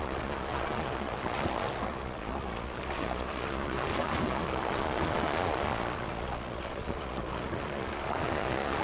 Siziwan, Gushan District, Kaohsiung - the waves
Sound of the waves, Beach
Zoom H2n MS+XY